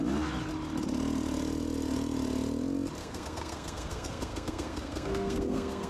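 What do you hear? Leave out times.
Two-stroke enduro motorcycle engine, a KTM EXC 250, revving up and down as it is ridden off-road, its pitch rising and falling in repeated surges with short steadier stretches between.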